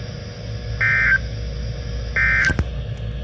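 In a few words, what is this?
weather radio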